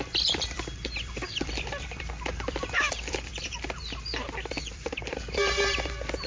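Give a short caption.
Chickens clucking.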